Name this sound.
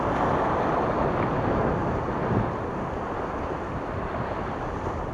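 waves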